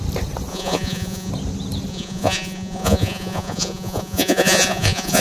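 Chunks of broken asphalt and concrete clinking and clattering as they are shoveled and tossed into a dump trailer, with shovel blades scraping. A few scattered knocks come around the middle, then a denser, louder burst of clattering near the end, over a steady low hum.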